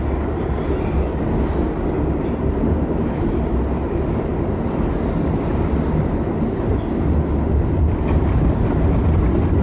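Subway train running along the track: a steady rumble of wheels on rail with clickety-clack from the rail joints, and a few sharper clacks about two-thirds of the way through.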